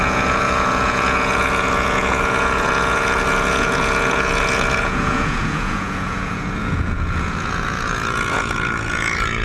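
Can-Am ATV engine pulling at steady high revs, then easing off about halfway through and running less evenly with small rises and falls.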